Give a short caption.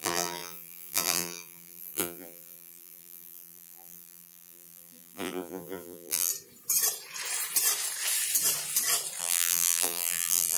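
A spatula scraping and clinking against a kadai as chopped onions are stirred while they fry in hot oil, with a hiss of frying under the strokes.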